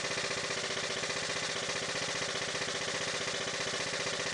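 Airsoft HK416 rifle firing BBs in semi-auto, the audio sped up so the shots run together into a fast, even rattle with a buzzing hum under it.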